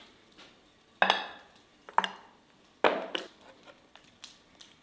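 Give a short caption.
Kitchen clatter.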